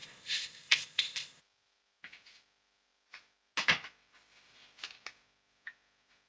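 Handling noises from hands working small tealight-style candles in metal cups and tools on a wooden surface: soft rustles, three quick light clicks a little over half a second in, and a louder pair of knocks about three and a half seconds in, then a few faint ticks. The cordless drill that comes into view is not running.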